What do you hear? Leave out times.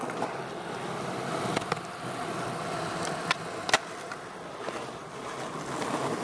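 Skateboard wheels rolling on concrete, a steady rumble, broken by a few sharp clacks of the board.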